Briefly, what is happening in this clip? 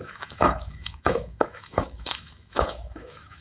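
Bare hand kneading a wet mash of boiled elephant foot yam and gram flour in a steel bowl: soft squelching and scraping with irregular sharp knocks of the hand against the bowl.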